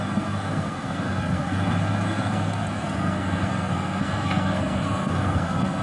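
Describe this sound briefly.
Kubota M6040 tractor's four-cylinder diesel engine running under load while pushing soil and brush with its front blade.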